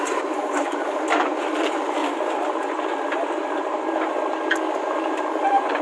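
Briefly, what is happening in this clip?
Diesel engine of a JCB 3DX backhoe loader running steadily while it digs earth, heard thin and rattly, with a few sharp knocks from the bucket and arm.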